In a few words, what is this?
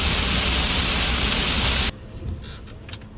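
van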